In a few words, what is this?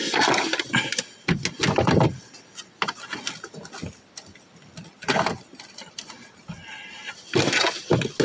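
packaging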